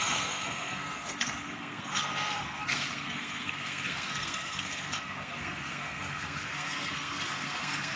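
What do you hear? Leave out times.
Steady low engine hum.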